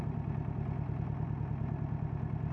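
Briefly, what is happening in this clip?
Farm Pro 2420 compact tractor's diesel engine running steadily.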